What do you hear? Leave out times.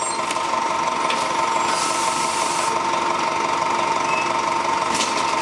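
Detroit Diesel Series 50 inline-four diesel in a 1996 Nova-RTS transit bus, running steadily with its pitch holding level throughout, heard from on board.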